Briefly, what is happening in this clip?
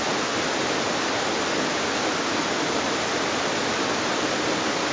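Glade Creek's waterfall pouring over rock ledges: a steady, unbroken rush of falling water.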